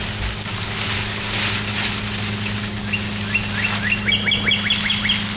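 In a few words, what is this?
bird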